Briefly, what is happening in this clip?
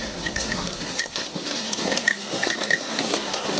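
Footsteps pushing through dry bracken and undergrowth, an irregular crackling and rustling, with faint short high pings now and then.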